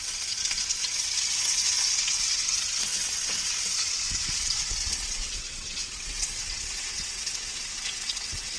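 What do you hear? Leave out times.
Sliced sausage sizzling in a little oil in a cast-iron skillet: a steady frying hiss, with a few light clicks.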